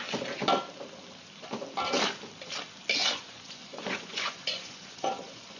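Metal spatula scraping and stirring sliced shallots, garlic and chillies in a wok, in irregular strokes with a brief metallic ring, over a steady sizzle of hot oil.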